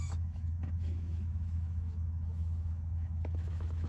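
A steady low mechanical hum, like an engine running, with a few light clicks and knocks of handling.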